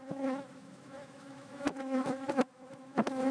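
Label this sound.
bees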